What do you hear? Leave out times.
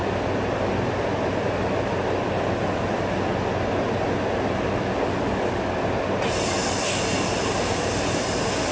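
Steady mechanical drone with a low hum from commercial dish-pit machinery and ventilation.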